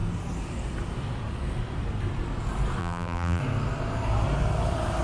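Street traffic: engines running close by with a steady low hum, and the noise of a vehicle swelling from about three seconds in.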